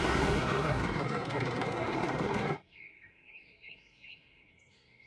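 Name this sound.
engine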